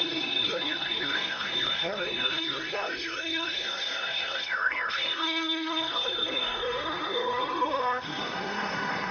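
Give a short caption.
Car horns of a wedding convoy honking continuously as the cars pass, several horns at different pitches held long and overlapping.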